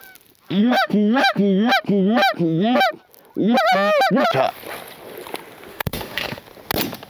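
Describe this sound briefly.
Loud goose honking: a fast run of about seven honks.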